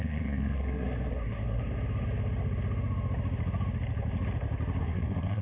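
Honda Transalp 600's V-twin engine running steadily at low speed, heard from the saddle as the motorcycle rides along a dirt track.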